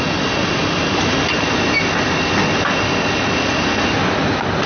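Machinery running steadily: a vertical clay-turning lathe spins a wet porcelain insulator blank as it is trimmed, with a faint steady whine and a few light clicks.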